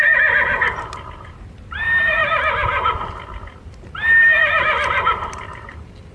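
Recorded horse whinny played from a children's sound book's button, three times over, each whinny about two seconds long and the first the loudest.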